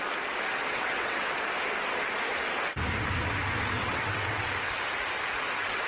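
A concert audience applauding, a dense even clatter of many hands. About two and a half seconds in there is a momentary break, and after it a low steady hum sits beneath the applause.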